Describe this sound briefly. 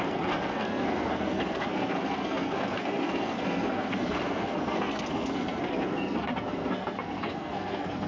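1926 Whitcomb 4-ton storage battery mine locomotive rolling along narrow-gauge track, heard from on board: a steady, loud rumble of steel wheels on the rails with rattling and clacking.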